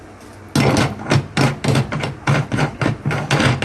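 Steel carriage bolt being screwed by hand into the threaded die station of a reloading press, metal threads grating. It starts about a second in as a quick, irregular run of clicks and rasps, about three or four a second.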